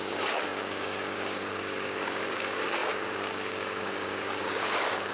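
Small sea waves lapping and splashing against the quay below, a swell rising and falling about every two seconds over a steady wash of sea.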